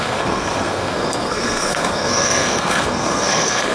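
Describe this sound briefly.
Hens foraging in grass.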